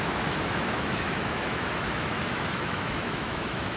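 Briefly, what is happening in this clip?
Ocean surf breaking on a sandy beach: a steady wash of waves that slowly swells and eases.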